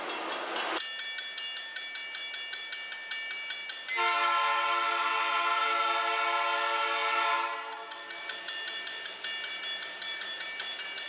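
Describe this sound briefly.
Freight train of tank cars and hoppers rolling past, wheels rumbling and clicking over the rail, with a locomotive horn sounding faintly.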